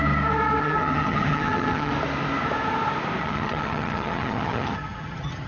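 A siren sounding in a city street, its steady tones breaking into short alternating segments. A heavy low bass drone runs under it and cuts off about two and a half seconds in.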